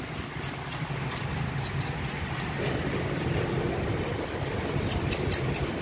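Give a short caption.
Motorbike engines running in the street traffic beside the stall, a steady engine hum that swells and fades as bikes come and go, with light high clicking on top.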